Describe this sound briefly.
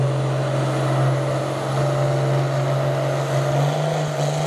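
International Harvester 766 Turbo tractor's diesel engine at full throttle, pulling a weight-transfer sled. Its pitch climbs steadily as the pull goes on, holds high.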